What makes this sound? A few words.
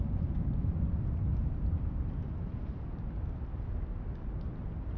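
rumble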